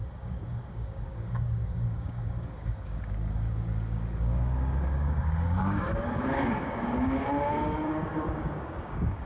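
Ferrari 812's V12 engine running at low revs as the car pulls out. About five and a half seconds in it revs up as the car accelerates away, the pitch climbing, then the sound fades.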